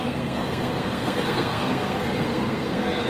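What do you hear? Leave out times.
Double-stack intermodal freight train rolling past.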